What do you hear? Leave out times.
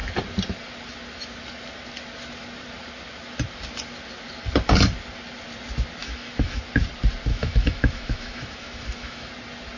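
Blue painter's tape being torn and pressed down by hand onto a gun mold: scattered short rips, crinkles and taps.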